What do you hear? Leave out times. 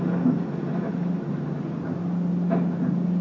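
Tracked hydraulic demolition excavator working: its diesel engine runs steadily.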